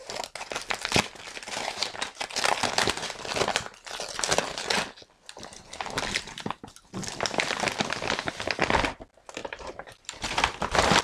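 Shiny gift wrap crinkling and rustling as a parcel is unwrapped by hand, in irregular bursts with a couple of short pauses.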